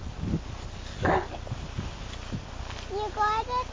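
A few soft crunching steps in deep snow, then near the end a toddler's short, high-pitched, wavering vocal sounds.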